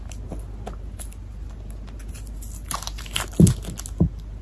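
Small packaging being handled and peeled open in the fingers: faint rustling, then a brief burst of crinkling and tearing crackles a little after three seconds in.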